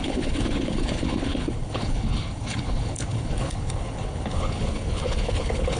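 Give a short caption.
Cordless drill-driver running in two short bursts of steady whine, driving in the screws of the curtain's press studs.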